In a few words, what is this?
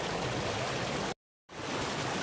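rushing noise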